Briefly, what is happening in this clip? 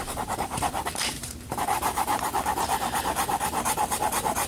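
Mechanical pencil lead scratching across lined paper in fast back-and-forth shading strokes, pausing briefly a few times, with a couple of sharp clicks.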